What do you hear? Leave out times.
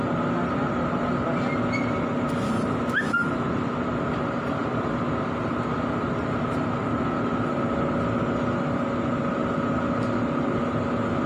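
Steady machine hum: a constant rushing noise with several steady tones.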